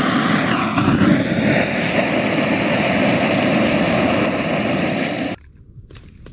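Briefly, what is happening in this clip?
Handheld gas torch burning with a loud, steady hiss as its flame is held into dry kindling to light a campfire.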